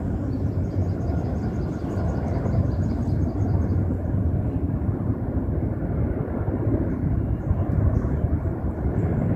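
CH-47 Chinook tandem-rotor helicopter flying past, a steady low rotor rumble.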